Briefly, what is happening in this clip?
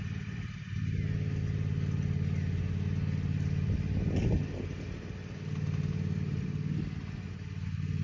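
Ride-on lawn mower engine running steadily, its level dipping and swelling a few times as it drives about.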